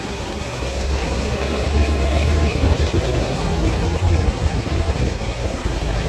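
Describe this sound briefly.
A four-wheel-drive SUV drives slowly past at close range on a dirt track.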